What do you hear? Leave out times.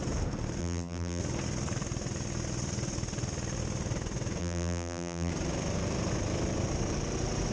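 Twin Honda engines of a Prokart racing kart running hard under load, heard onboard with wind buffeting the microphone.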